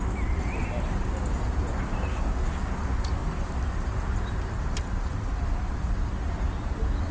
Dieselstr, Neukölln, Berlin - allotment, evening ambience
summer evening ambience at abandoned allotments, some activity in the street, voices, drone of an airplane. the area along the planned route of the A100 motorway is closed and fenced since a while, but it seems that families recently moved in here, and live under difficult conditions, no electricity, water etc.
(Sony PCM D50, DPA4060)